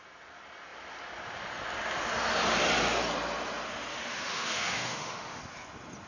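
Motor vehicles driving past close by: engine and tyre noise swelling to a peak about two and a half seconds in, a second smaller swell about two seconds later, then fading away.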